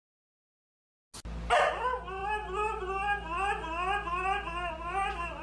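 Silence for about two seconds, then a white husky howls in one long call whose pitch keeps wavering up and down for about four seconds. It starts a second call at the very end.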